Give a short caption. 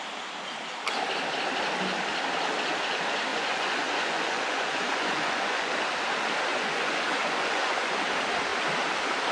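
Fast river water rushing over rapids, a steady noise.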